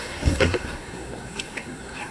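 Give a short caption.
A metal spoon clinking and scraping in a wooden bowl, with scattered knocks of tableware set down on a wooden table.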